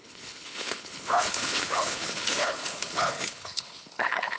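West Siberian Laikas barking a treed black bear: a series of short barks, about one every half second to second, louder near the end, over a rushing noise.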